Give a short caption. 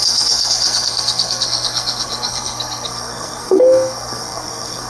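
Crescent-chested puffbird (barbudo-rajado) singing two bouts of high, thin upslurred whistles that speed up into a fast trill and fade away.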